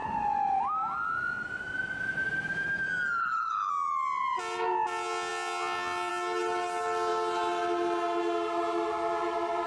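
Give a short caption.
Fire truck responding with its siren wailing, the pitch sweeping up and down.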